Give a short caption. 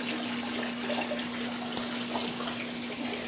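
Outdoor background noise.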